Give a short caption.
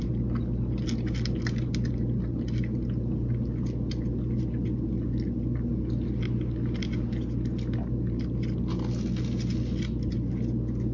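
A cat crunching dry kibble.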